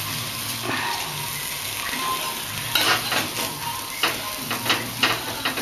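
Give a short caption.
Tomatoes and onion sizzling steadily as they char on a hot comal.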